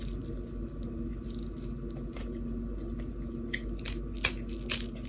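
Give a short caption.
Crab shells cracking as crab legs are broken open by hand: scattered sharp cracks and snaps at irregular intervals, over a faint steady hum.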